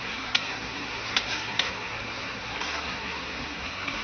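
Metal spoon stirring cornstarch slurry in a small stainless-steel measuring cup, with a few light clicks of the spoon against the cup's side, over a steady sizzle from the pan of orange sauce on the stove.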